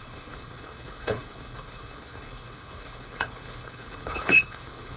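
Churro dough deep-frying in a pot of hot oil, a steady sizzle. Sharp clicks come about a second in and again at about three and a half seconds, with a louder cluster of knocks near the end.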